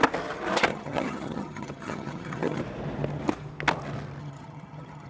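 Skateboard wheels rolling on pavement, fading toward the end. Several sharp clacks of the board striking the ground cut through it, near the start and again about three and a half to four seconds in.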